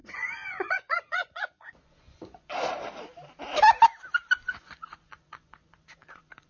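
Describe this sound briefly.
A person laughing.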